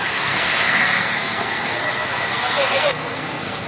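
Steady outdoor street noise: a crowd of people with indistinct voices, and traffic. The sound changes abruptly about three seconds in, where the upper hiss drops away.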